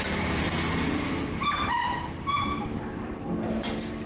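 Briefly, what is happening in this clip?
A few light clinks and a run of short, high chirping calls over a low room hum.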